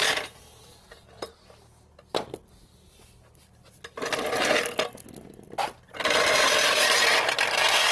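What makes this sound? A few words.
trolley jack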